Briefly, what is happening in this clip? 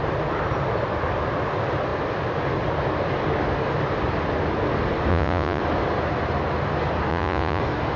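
Low, steady drone of an inland cargo barge's engine heard across the river, mixed with an outdoor rush of air.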